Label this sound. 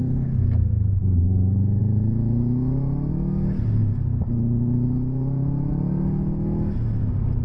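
car engine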